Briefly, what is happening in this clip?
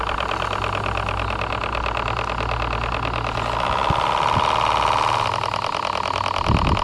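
Model Q series V-twin steam engine running under steam, a fast, even chatter of exhaust beats with steam hiss.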